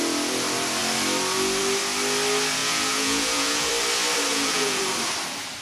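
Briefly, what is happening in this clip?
451 cubic inch Dart-block Ford Windsor V8 with ported T-Rex cylinder heads and a single carburettor making a power pull on an engine dyno with one more degree of ignition timing: the engine note climbs steadily in pitch as the revs rise under load.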